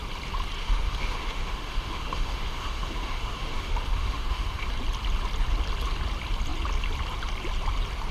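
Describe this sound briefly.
Steady rush of a tailwater river's current, with water rippling and trickling.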